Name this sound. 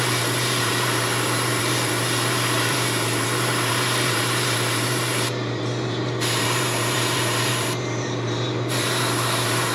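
airbrush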